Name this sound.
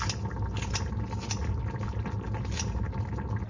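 kitchen sink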